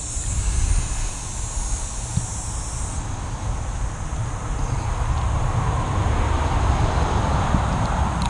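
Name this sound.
water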